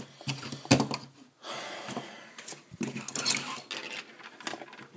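Plastic Transformers action figures being handled: a string of light clicks and knocks from hard plastic parts as a figure is moved and set down, with some rubbing in between.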